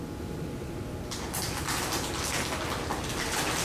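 Crinkling of a plastic snack wrapper being handled, an irregular crackle that starts about a second in and keeps going.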